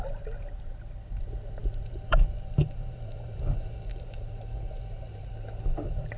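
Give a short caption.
Underwater sound picked up by a submerged camera: muffled water movement over a steady low hum.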